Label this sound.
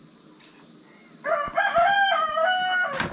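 rooster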